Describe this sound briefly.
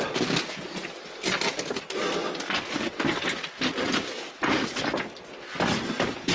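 Footsteps crunching and scraping over loose rock and gravel in a mine tunnel: an irregular run of crunches, with a few sharper knocks of rock.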